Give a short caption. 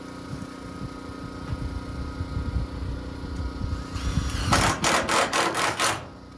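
Cordless impact driver driving screws through corrugated metal roofing, in short bursts of rapid clattering hammering.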